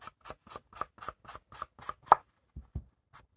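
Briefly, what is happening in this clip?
Ink blending tool's sponge pad dabbed quickly and repeatedly against the deckled edge of a paper card panel, applying Distress Ink to age the edges.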